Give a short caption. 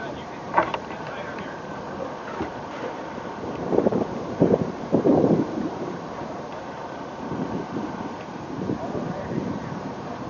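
Open-air soccer-field ambience: scattered distant voices and shouts, with several sharp thuds of a soccer ball being kicked.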